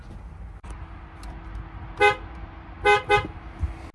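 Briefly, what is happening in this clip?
Car horns of several different Toyota vehicles sounding in turn, each horn pad pressed for short toots: single beeps and quick double and triple beeps. Each vehicle's horn has its own pitch.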